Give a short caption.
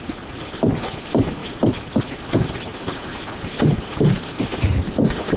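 Stylus tapping and knocking on a touchscreen during handwriting: a run of about fifteen soft, irregular taps.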